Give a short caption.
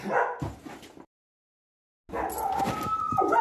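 A pet dog barking in separate bursts.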